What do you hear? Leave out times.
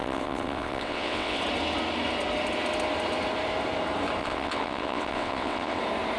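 1997 Ford Ranger driving, heard from inside the cab with the rear window open: steady road noise and engine rumble, with a whirring whine from the freshly rebuilt rear end that slowly slides and holds in pitch. The owner says the whine can be caused by the ring and pinion gears not meshing perfectly.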